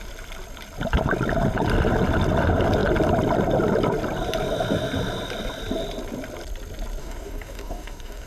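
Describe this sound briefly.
Scuba diver breathing through a regulator, heard underwater.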